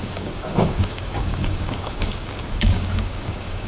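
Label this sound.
taps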